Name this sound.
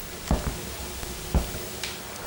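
thump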